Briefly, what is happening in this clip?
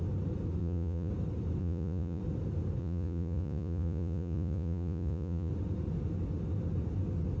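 Jet airliner cabin noise while climbing out after takeoff: a steady low rumble of the engines and rushing air heard through the fuselage, with a faint steady high tone above it.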